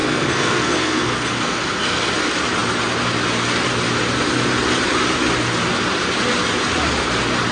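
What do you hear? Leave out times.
Several small cars running laps around the near-vertical wooden wall of a well-of-death arena: a loud, steady mix of engine noise and tyre noise on the wooden planks.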